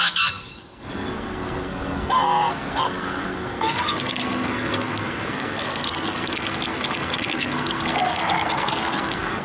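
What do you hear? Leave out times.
Farmyard poultry calling: scattered short calls over a steady outdoor background.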